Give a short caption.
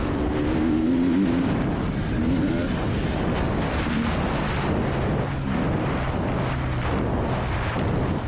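Motocross bike engine revving hard, its pitch repeatedly rising and falling as the throttle opens and closes through the race.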